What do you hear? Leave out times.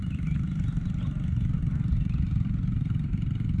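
A small engine running steadily at constant speed, a low, even drone.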